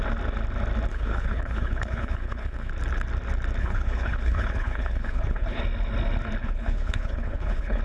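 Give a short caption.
Go-kart engine running continuously as the kart is driven around the track, picked up by a camera on the kart's loosely fixed front fairing, so a heavy low rumble of vibration and wind sits under the engine note.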